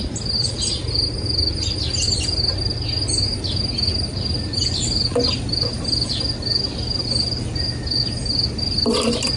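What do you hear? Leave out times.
Insects chirping in a steady, high, evenly pulsing chorus over a low background rumble, with a few faint clicks.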